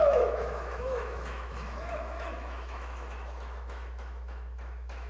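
A small church congregation clapping in applause, loudest at first and dying away over a few seconds. A voice calls out briefly near the start.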